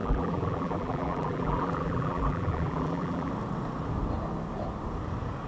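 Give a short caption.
Cars passing close by on the road, a steady low rumble of engines and tyres that slowly fades.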